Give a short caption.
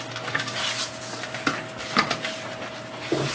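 Bare hands rubbing dry seasoning into the skin of a raw pork hock on a metal tray: repeated rasping strokes of palm on skin, with a few sharp clicks.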